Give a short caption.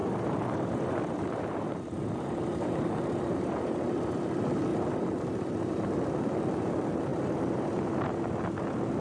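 Small single-cylinder motorcycle engine running at a steady cruising speed while riding along a dirt road, its note holding steady, under a constant rush of road and wind noise.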